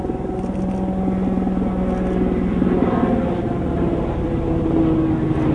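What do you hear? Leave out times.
Piasecki X-49A compound helicopter in flight: a steady droning hum of rotor and engines, with several tones that drift slowly in pitch.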